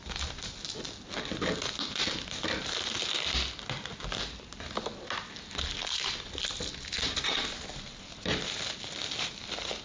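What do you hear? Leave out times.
Plastic cling film crinkling and crackling as it is folded and pressed tightly around a soft lump of dough.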